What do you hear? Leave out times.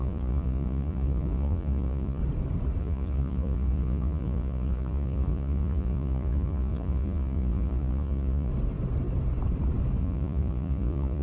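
Underwater ambience: a steady, deep, muffled rumble of moving water with faint scattered clicks and ticks over it.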